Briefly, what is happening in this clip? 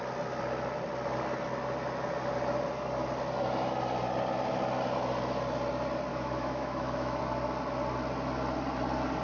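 Tractor engine running steadily under way, heard from inside the cab.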